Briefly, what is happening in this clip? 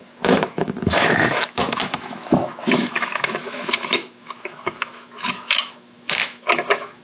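A small plastic toy figure tapped and set down on a hard tabletop while toy props are handled: irregular sharp clicks and taps, a quick cluster of them early on and single louder knocks later.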